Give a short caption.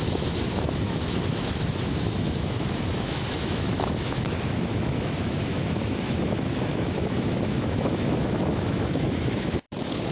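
Wind buffeting the phone's microphone.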